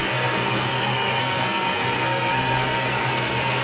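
Steady whir and hum of the running CNC milling machine, an even mechanical noise with a low hum and a thin steady tone above it.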